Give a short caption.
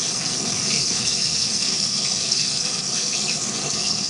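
Flour-battered chicken pieces deep-frying in a pan of hot oil: a steady sizzle.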